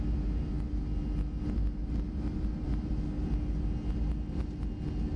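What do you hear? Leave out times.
Steady cabin noise of a Boeing 737-400 climbing after take-off: a constant low rumble of its CFM56-3 turbofan engines and airflow, heard from inside the cabin, with a steady hum over it.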